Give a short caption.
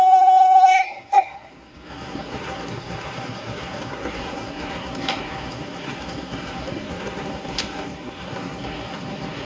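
7¼ inch gauge Tinkerbell miniature steam locomotive running in steam with a steady, fast, regular beat and hiss.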